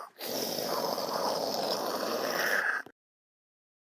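A harsh, breathy rushing noise made with the mouth. It comes as a short burst, then a sustained rush of about two and a half seconds that cuts off abruptly.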